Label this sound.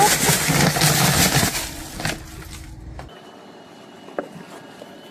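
plastic bag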